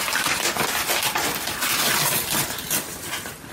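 Paper coffee bag rustling and crinkling as it is opened and handled: a dense run of small crackles that dies away near the end.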